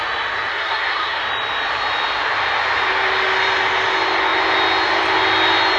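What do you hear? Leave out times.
Airbus Beluga A300-600ST's twin General Electric CF6-80C2 turbofans running loud as the jet rolls along the runway after landing.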